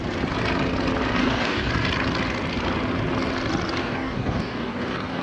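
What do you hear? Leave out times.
Piston engines of propeller-driven First World War replica biplanes and a Fokker Dr.1 triplane droning steadily as they fly overhead.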